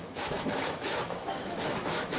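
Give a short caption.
A series of rough scraping strokes.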